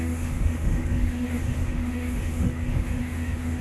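Motorboat engine running steadily at speed, with the rush of the churning wake and wind on the microphone.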